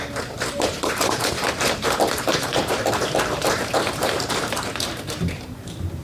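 A small audience clapping, dying away about five and a half seconds in, with a couple of soft low thumps near the end.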